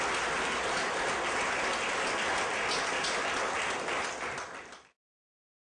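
Audience applauding, loud and steady, which cuts off abruptly about five seconds in.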